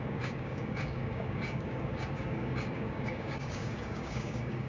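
Mouth chewing a mouthful of boiled lettuce, with faint soft crunches about twice a second over a steady low hum.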